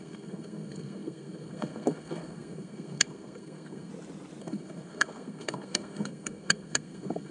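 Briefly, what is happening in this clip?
On-the-water sound from a fishing kayak.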